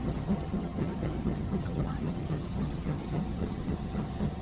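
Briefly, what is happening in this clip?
BR Standard Class 2 steam locomotive 78022 hauling a train, heard from a carriage window: a steady running noise of the train on the rails with steam hissing.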